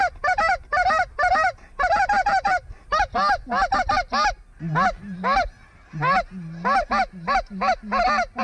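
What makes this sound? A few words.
goose call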